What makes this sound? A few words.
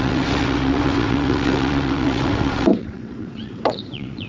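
boat motor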